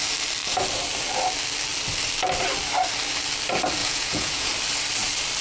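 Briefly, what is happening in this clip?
Shredded Brussels sprouts sizzling steadily in oil in a pan over a medium gas flame, while a wooden spatula stirs them and scrapes the pan several times.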